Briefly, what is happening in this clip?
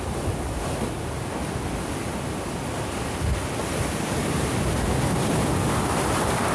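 Heavy storm surf driven by an approaching typhoon, breaking and washing in over a rocky shore.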